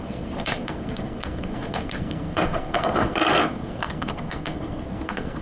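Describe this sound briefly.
3D-printed plastic parts being snapped off their printed kit-card frames and set down on a cutting mat: irregular sharp clicks and snaps throughout.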